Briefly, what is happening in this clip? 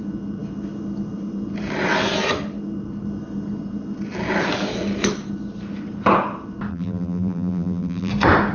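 Hand-tool work on a cherry board: a few soft scratching strokes as a line is marked along a square, some light clicks of tools on the bench.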